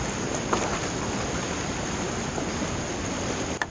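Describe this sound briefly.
Creek whitewater rapids rushing around and under a kayak, with a few short sharp splashes or knocks.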